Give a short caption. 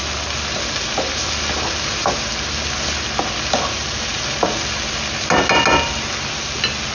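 Diced bell peppers, garlic cloves and sofrito sizzling in butter in a nonstick frying pan, a steady hiss.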